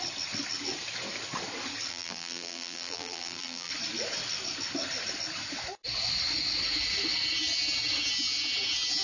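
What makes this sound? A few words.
insects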